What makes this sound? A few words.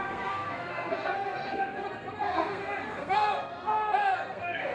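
voices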